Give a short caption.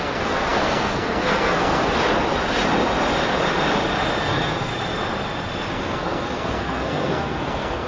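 Boeing 767-300ER's twin General Electric CF6-80C2 turbofans at takeoff power as the jet rolls down the runway and lifts off.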